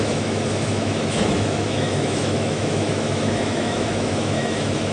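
Cold-room refrigeration fans and plant running with a steady rushing noise and a low, even hum.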